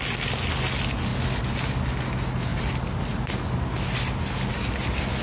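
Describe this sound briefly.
Wood fire of dry twigs and sticks crackling.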